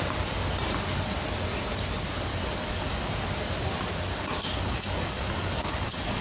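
Tennis racket striking the ball: a sharp serve hit about halfway through, fainter hits and bounces from the far end of the court, then another sharp hit near the end as the near player returns the ball. A steady hum and a thin high drone run underneath.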